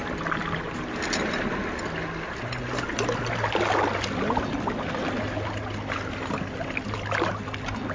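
Seawater washing over a rocky shoreline in the shallows, with a wave surging over the rock about three and a half seconds in. There are a few sharp clicks of a steel knife blade knocking against the rock as chitons are pried off.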